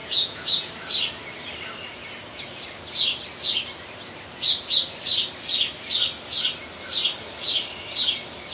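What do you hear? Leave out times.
Woodland ambience: a steady, high-pitched insect drone under repeated short, falling chirps.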